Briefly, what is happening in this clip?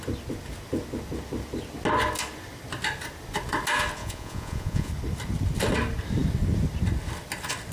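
Flat-blade screwdriver knocking and prying at a seized fuel-pump lock ring on a metal fuel tank: irregular sharp metallic clicks and knocks, a dozen or so.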